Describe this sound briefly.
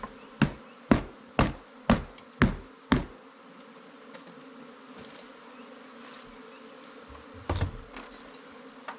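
Honeybee swarm buzzing steadily.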